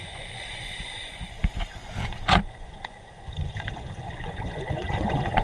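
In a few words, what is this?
scuba regulator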